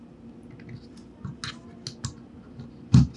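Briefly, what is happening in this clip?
Hand assembly of a 3D-printed plastic saw housing: a hex-key screwdriver clicking and scraping as it turns small screws, with scattered taps and knocks of plastic parts being handled, over a faint steady hum.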